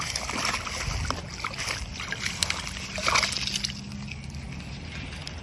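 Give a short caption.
A hooked bass splashing and thrashing in shallow water at the bank.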